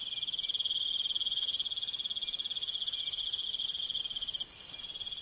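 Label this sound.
insects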